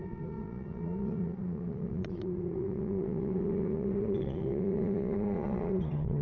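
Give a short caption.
Rally car engine approaching at speed, growing steadily louder.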